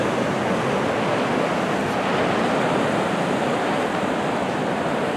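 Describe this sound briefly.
Sea surf breaking and washing up the beach, swelling and falling back in waves.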